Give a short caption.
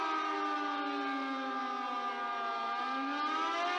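Tsunami warning siren wailing, several tones sounding together.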